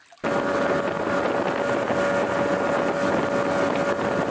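Boat outboard motor running at speed, a steady rush of engine and wind on the microphone with a steady whine through it, starting abruptly about half a second in.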